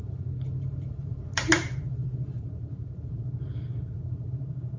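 Steady low room hum, broken about one and a half seconds in by a sharp double click, like a small hard object tapped or knocked.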